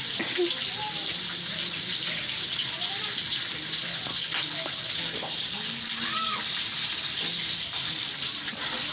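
A steady rushing hiss like running water, with faint distant voices and a few light clicks.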